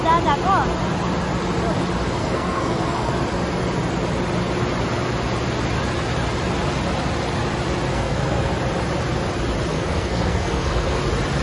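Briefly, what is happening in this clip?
Steady rush of falling and splashing water from an indoor water park's spray features.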